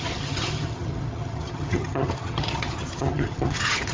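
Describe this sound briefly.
A cardboard shipping box being cut open and its packing handled: cardboard, bubble wrap and clear plastic rustling and crinkling, with scattered taps and knocks.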